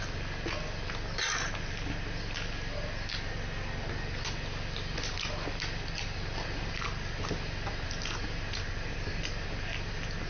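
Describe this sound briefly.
A metal fork clinking and scraping on a plate while picking up noodles and cutting a meatloaf slice, with chewing in between. The clinks are irregular and sharp.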